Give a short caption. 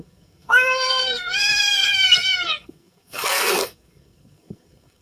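Two domestic cats squabbling: a low drawn-out moan.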